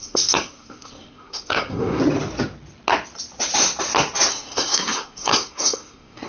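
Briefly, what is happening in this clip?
Bubbles of a silicone pop-it fidget toy pressed in one after another by finger, each giving a short sharp pop. The pops are irregular.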